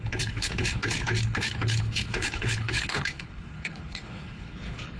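Ratcheting wrench clicking quickly and evenly as it spins out the alternator's lower mounting bolt, about four to five clicks a second, stopping about three seconds in, followed by a few faint, scattered clicks.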